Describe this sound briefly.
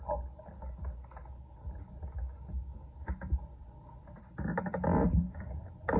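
Rubbing, clicks and knocks from a hand-held wrist and finger training tool being worked.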